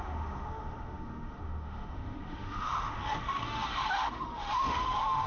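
Car tyres screeching in a skid, loudest from about two and a half seconds in, over the steady rumble of the car and its tyres on the road.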